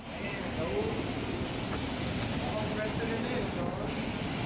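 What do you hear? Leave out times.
Wind buffeting the microphone over a steady rushing background noise.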